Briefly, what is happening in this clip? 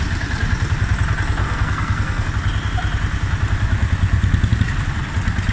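Low, uneven rumble of vehicle engines running close by, over a steady hiss.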